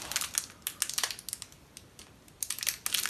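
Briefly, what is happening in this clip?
Clear plastic toy bag crinkling and rustling as it is handled, in irregular crackly spells with a couple of brief lulls.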